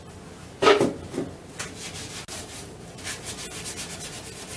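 Damp scrub sponge rubbed hard against the porcelain of a toilet bowl with gritty scouring powder, a dry scratchy scrubbing. About a second in there is a single sharp knock, the loudest sound, followed by a few lighter scrapes. From about three seconds in the scrubbing settles into quick, even strokes, several a second.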